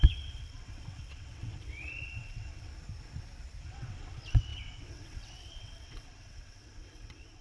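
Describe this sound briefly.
Riverside evening ambience: a steady high-pitched insect drone with a few short, gliding bird calls.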